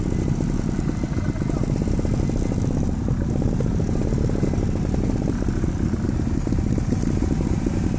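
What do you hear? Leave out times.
Trials motorcycle engines running and revving unevenly on a dirt trail, continuous throughout.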